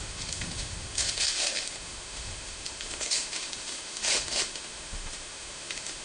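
Foil wrapper of a Topps baseball card pack crinkling and tearing as it is opened, in a few short bursts.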